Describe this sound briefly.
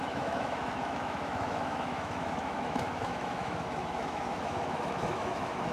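Motorized rail skate running along the railroad track: a steady engine drone mixed with the rumble of its wheels on the rails, with sharp clicks now and then.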